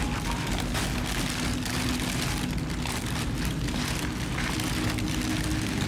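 Thin plastic bag and paper wrapping crinkling and rustling as hands unwrap a bundle of aquarium plants, a continuous rustle full of small crackles.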